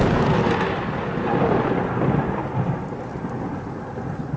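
A thunderclap: a sudden sharp crack, then a long rolling rumble that slowly fades, with rain.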